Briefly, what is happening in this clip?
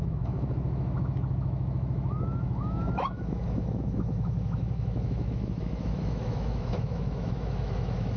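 Police motorcycle's engine running at highway speed.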